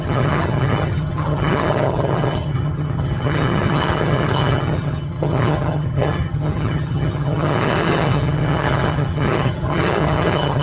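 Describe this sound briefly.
Ship's engines running with a steady low drone as the ferry gets under way, under repeated surges of rushing noise.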